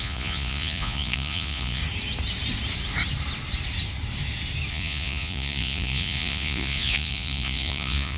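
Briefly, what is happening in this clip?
Dogs play-fighting, with scattered yips and whines and the clinking of metal tether chains.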